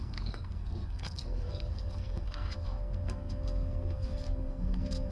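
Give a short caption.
Newborn puppies suckling at their mother: scattered soft wet clicks and smacks over a steady low rumble.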